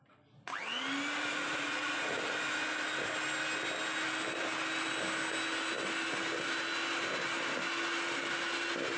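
Electric hand mixer switched on about half a second in, its motor spinning up with a brief rising whine and then running steadily as the twin beaters whip non-dairy whipping cream in a plastic bowl.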